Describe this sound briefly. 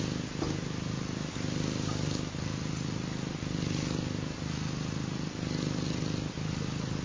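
Cat purring steadily in a continuous low rumble.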